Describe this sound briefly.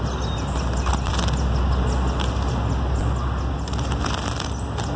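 Carolina wren bathing in a bird bath: irregular quick splashes and wing flutters in the water, over a steady background hiss.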